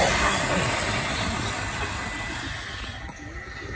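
Several people forcefully breathing out together in one long hissing exhalation, a qi gong release of anger. It starts suddenly on the count and fades after about three seconds.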